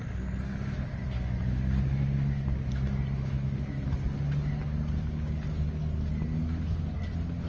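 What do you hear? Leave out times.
Tractor engine running steadily at low revs, a low, even hum.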